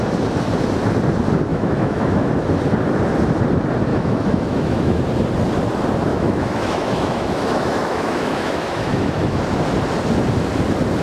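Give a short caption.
Ocean surf breaking and washing up a sandy beach, with wind blowing across the microphone in a steady rushing noise.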